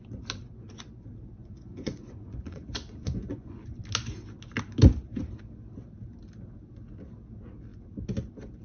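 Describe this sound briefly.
Clear sticky tape pulled and torn from a desktop dispenser and pressed onto printed paper pattern pieces: scattered clicks, taps and paper rustles.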